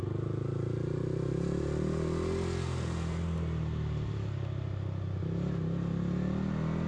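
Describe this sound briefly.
Yamaha R15M's 155 cc single-cylinder engine heard on board at low road speed, its note rising and falling with the throttle.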